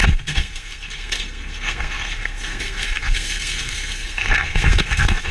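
Ice and fish being handled in a fishing boat's hold: crunching and scraping of crushed ice, with a sharp knock a moment in and several knocks near the end, over a steady low hum.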